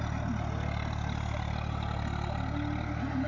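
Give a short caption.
Swaraj 843 XM tractor's three-cylinder diesel engine running steadily under load as it pulls a rotavator through a flooded paddy field.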